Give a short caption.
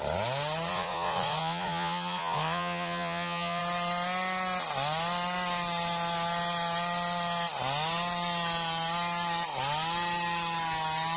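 Stihl MS 381 two-stroke chainsaw cutting through a large teak log.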